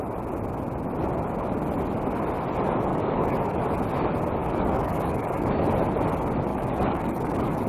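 Wind buffeting the microphone of a skier's point-of-view camera during a downhill run: a steady, rushing roar with no clear rhythm.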